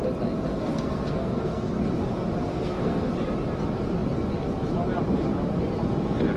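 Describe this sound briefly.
Metro train and station ambience: a steady, loud rumble of a train on rails with indistinct voices of people on the platform.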